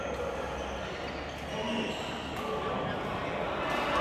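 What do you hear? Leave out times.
Badminton rackets striking shuttlecocks: sharp smacks at irregular intervals, ringing in a large echoing hall, over the steady chatter of players' voices.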